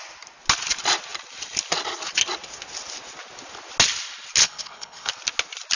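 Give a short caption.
Hatchet chopping and splitting a stick of dry wood.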